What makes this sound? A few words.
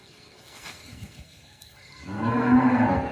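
animal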